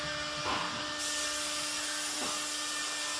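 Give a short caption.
CNC wood router spindles running and routing wood cabinet door panels: a steady high whine over cutting hiss.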